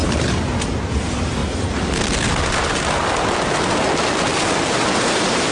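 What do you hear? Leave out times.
The Beirut port explosion of stored ammonium nitrate, heard through amateur phone footage: a loud, continuous rumble of noise, heaviest in the low end, following the blast.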